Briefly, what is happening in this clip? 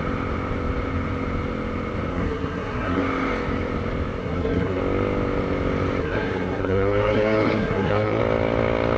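Motorcycle engine running under way, with steady wind noise.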